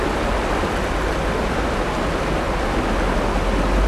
Bow River bend near Banff
high water flow on a side tributary of the Bow River